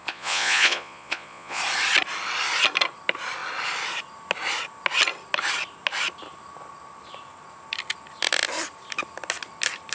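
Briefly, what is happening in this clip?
Hand paint scraper scraping thin old finish off a wooden cabinet panel.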